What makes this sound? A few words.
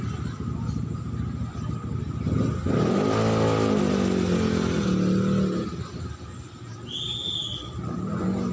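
road traffic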